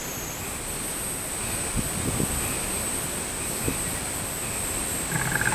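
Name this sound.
cicada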